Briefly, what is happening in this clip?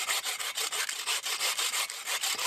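Folding hand saw cutting through a standing green poplar trunk in quick, even push-pull strokes: the back cut just above the felling notch, through wet wood.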